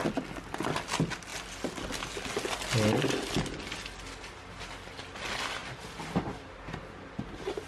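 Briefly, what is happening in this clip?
Clear plastic shrink wrap being torn and peeled off a cardboard box by hand, crinkling and crackling in irregular bursts throughout.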